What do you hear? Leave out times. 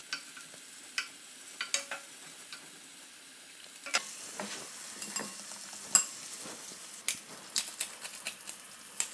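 Guanciale frying in a pan, a quiet steady sizzle.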